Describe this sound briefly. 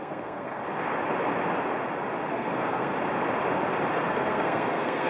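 Heavy storm surf breaking and washing up a sand beach at the water's edge.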